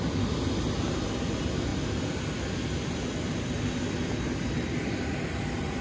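Jet aircraft noise on an airport ramp: a steady rushing noise with a high, steady whine.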